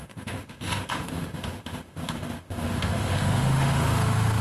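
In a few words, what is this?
cat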